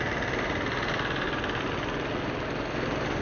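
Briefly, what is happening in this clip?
Go-kart engines running loud and steady under throttle, heard from aboard a kart among other karts on the track.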